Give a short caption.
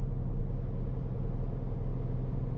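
Scania P410 truck's diesel engine running steadily while driving, heard from inside the cab along with a low road rumble.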